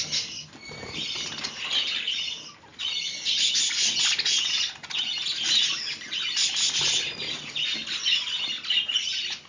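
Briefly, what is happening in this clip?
A flock of budgerigars chattering, many overlapping chirps and warbles at once, with wing flutters among them.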